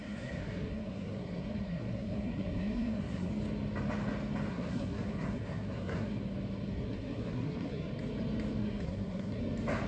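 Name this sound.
truck engine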